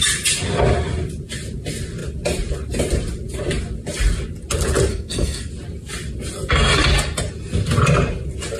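Kitchen handling noises: irregular knocks and clatters as a glass container and a bowl are set down on the countertop, the loudest about seven and eight seconds in.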